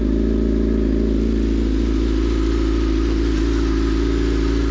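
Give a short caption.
Sportbike engine idling steadily.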